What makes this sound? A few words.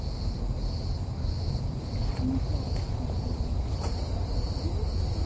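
cricket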